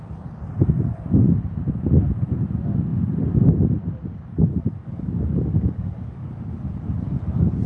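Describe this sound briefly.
Wind buffeting the microphone outdoors: an uneven, gusting low rumble.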